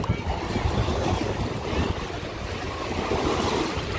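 Small waves washing in over sandy shallows at the water's edge, with wind on the microphone.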